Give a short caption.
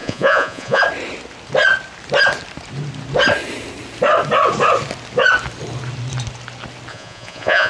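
A dog barking repeatedly: short barks in runs of two or three.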